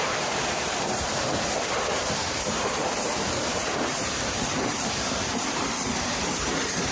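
Pressure washer wand spraying a high-pressure water jet onto window frames and glass: a steady, loud hiss of spray.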